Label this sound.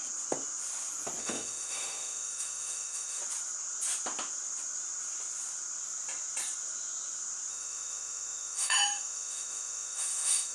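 kitchen utensils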